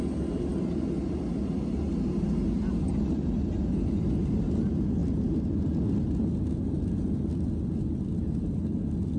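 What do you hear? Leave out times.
Boeing 737 cabin noise during a slow taxi.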